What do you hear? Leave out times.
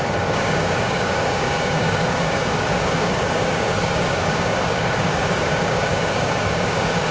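Boeing 737-800 jet airliner sitting on the stand with its machinery running: a steady jet whine over a constant rushing noise that does not spool up or down.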